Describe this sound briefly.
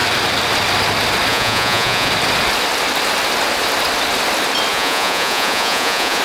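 Steady rain falling: a dense, even hiss.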